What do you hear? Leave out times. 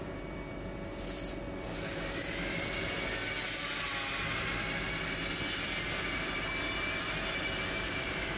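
Multi-layer mesh belt dryer running: its stainless steel mesh conveyor belts and drive give a continuous metallic running noise with high wavering whines.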